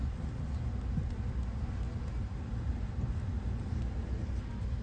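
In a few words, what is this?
train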